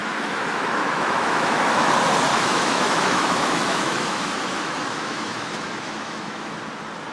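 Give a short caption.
A car passing on the road.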